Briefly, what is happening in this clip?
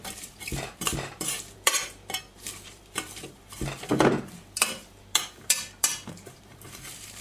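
Metal spoon scraping and clinking against the bottom of an enamel pot in irregular strokes as it presses chopped dill and green onion to squeeze out their juice.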